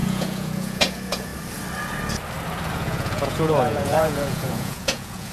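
Vegetables sizzling as they are stir-fried in a steel wok, with a steady low hum from the gas burner beneath and a metal ladle knocking sharply against the wok three times. A voice is heard briefly about two-thirds of the way through.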